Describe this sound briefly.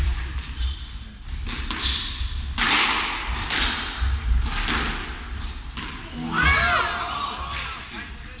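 Squash rally.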